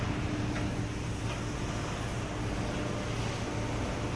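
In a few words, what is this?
machinery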